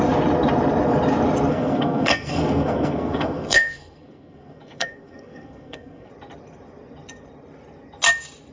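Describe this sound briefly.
Hand hammer blows on a hot-cut tool cutting through a glowing damascus billet on an anvil.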